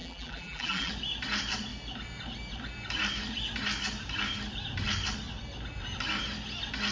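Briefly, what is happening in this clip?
Stepper motors of a Shapeoko three-axis CNC machine driven by a TinyG motion controller, whining through a quick series of short moves with brief pauses between them.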